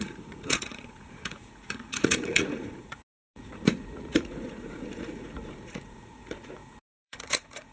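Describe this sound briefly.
Plastic toy vehicles rattling and clicking as they roll over plastic track pieces, in several short bursts. In the last part a steady whirring with a high whine grows louder.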